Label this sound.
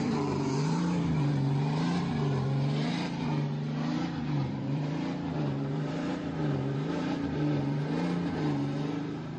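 pickup truck engine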